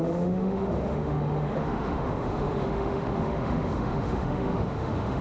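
Steady city street noise with vehicle engines running; a low, even rumble with faint engine hums.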